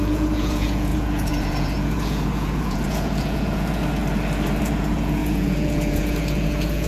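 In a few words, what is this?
engine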